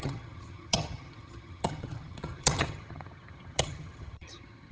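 A Spikeball rally: the rubber ball is struck by hand and bounces off the taut round net, giving a string of sharp smacks about once a second, with low thuds in between.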